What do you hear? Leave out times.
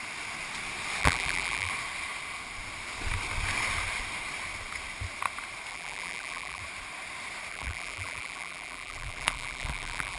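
Whitewater rapids rushing steadily around a kayak, with paddle splashes and a few sharp knocks.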